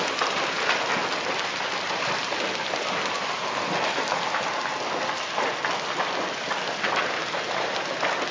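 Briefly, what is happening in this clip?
Large fire in stacks of wooden pallets burning, with dense, steady crackling.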